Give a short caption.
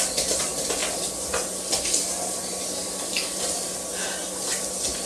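Wooden spoon stirring thick fruit cake batter by hand in a stainless steel bowl: faint scraping and squishing with scattered light knocks of the spoon against the bowl.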